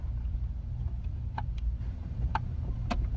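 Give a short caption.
A handful of faint, sharp clicks from a flat-blade screwdriver working the adjustment screw on a disc-type electric boat horn, over a low steady hum.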